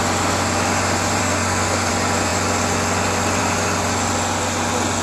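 Tractor's diesel engine running at a steady, unchanging speed, a loud low hum that holds one pitch.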